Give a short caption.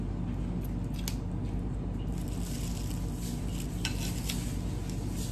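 Cooked crab shell being pulled apart and picked by hand, giving scattered small cracks, clicks and wet squishing.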